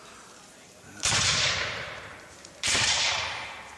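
Two black-powder rifle-musket shots about a second and a half apart, each a sharp report trailing off in a long echo.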